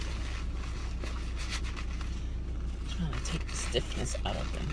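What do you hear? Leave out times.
Black leather gloves rubbing and creaking against each other.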